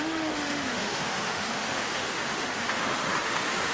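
Loud, steady rushing of a flood of water and mud flowing past, with a short, slightly falling tone near the start.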